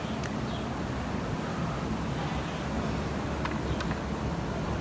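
Concept2 rowing machine's air-fan flywheel spinning under a hard effort, a steady whooshing rush, with a couple of faint ticks about three and a half to four seconds in.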